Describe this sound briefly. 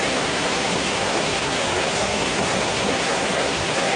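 Mountain waterfalls and a torrent in a rocky gorge: a steady rush of falling water.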